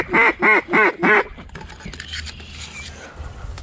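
A mallard duck call blown in a quick run of about six loud quacks, about four a second, stopping after a second and a half.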